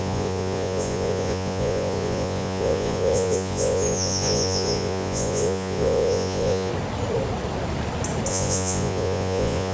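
Bank-side birdsong: low, repeated cooing calls run through, with small birds giving short high chirps and one quick descending trill about four seconds in. Under it is the steady rush of a fast-flowing river.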